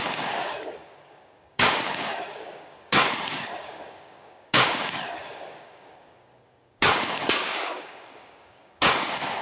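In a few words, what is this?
pistol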